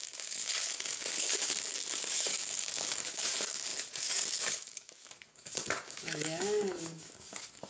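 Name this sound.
packaging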